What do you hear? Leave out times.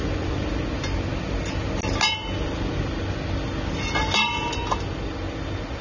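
Three sharp metallic clinks of metal striking metal.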